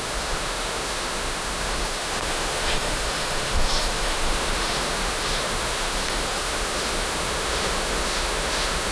stodby, morning time ambience
morning time ambience close the house area - sparrows hunting each other- crossing the air in high speed, wind movements, cicades, an owl in the distance the waves of the sea
international sound scapes - social ambiences and topographic field recordings
Dannemare, Denmark, September 2010